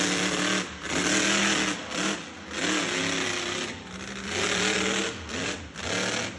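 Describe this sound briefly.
Monster truck engines revving hard and repeatedly, the pitch rising and falling with each burst of throttle.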